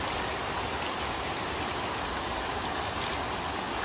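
River water spilling steadily over a low concrete weir and churning into white water below, a constant rushing sound.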